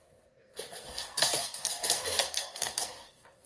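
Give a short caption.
Scuffling and rapid clicking of a chocolate Labrador retriever's claws and body on a laminate floor as it scrambles and play-wrestles with a person lying down. The sound comes in two busy stretches.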